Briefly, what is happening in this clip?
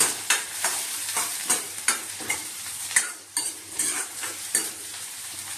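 Sliced onions sizzling as they fry in oil in a metal kadai, with a steady hiss.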